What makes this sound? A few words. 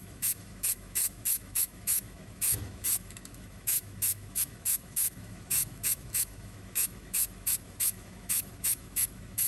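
spray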